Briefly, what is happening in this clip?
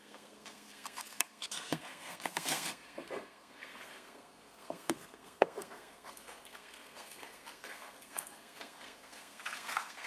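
Scattered knocks and clicks.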